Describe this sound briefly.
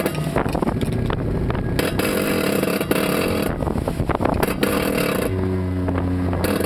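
Wind buffeting the microphone and water rushing past the hull of a sailing yacht under way, with a low mechanical hum and clicking that come and go.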